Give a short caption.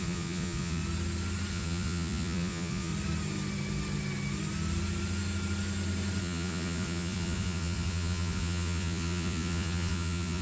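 Dremel 3000 rotary tool running with a polishing wheel on a small metal part: a steady high whine that sags in pitch and recovers several times as the wheel bears on the work, over a constant motor hum.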